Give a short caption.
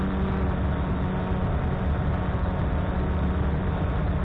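F450 quadcopter's motors and propellers running, heard close up from a camera on the frame: a loud, steady hum over a rushing noise.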